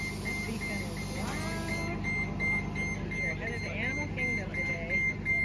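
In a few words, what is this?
ramp beeper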